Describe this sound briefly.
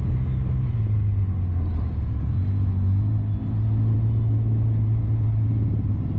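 Side-by-side off-road vehicle's engine running.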